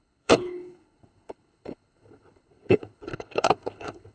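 A sub-12 ft-lb air rifle fires once about half a second in: a sharp crack with a short ringing tail. From about two seconds on a run of irregular clicks and rattles follows, loudest near the end.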